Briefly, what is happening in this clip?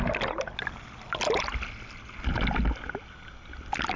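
Underwater bubbling and gurgling from a diver's exhaled air.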